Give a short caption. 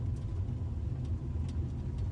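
Car engine and road noise heard from inside the car: a steady low rumble.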